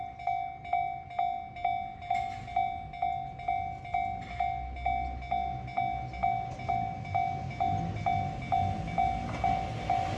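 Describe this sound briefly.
An electric commuter train rumbling past.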